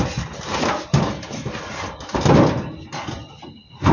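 Handling noise from a phone being passed from hand to hand: clothing rustling against the microphone and irregular bumps and knocks, the loudest about two and a half seconds in.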